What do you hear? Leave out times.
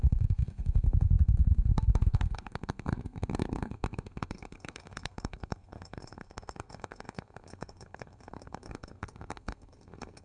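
Layered fingertip tapping and handling on a bottle: overlapping tracks of rapid clicks and taps.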